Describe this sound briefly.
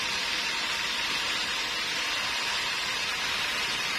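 Sawmill band saw running and cutting lengthwise through a teak log as the carriage feeds it along the blade. It makes a steady, unbroken whine and hiss at an even level.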